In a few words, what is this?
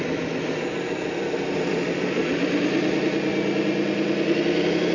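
RC truck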